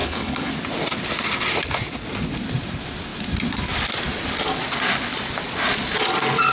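Irregular rustling and light knocks as an African elephant's trunk tugs at a hay feeder hung from a pulley rope, with a louder burst of rustling near the end and a brief squeak just after it.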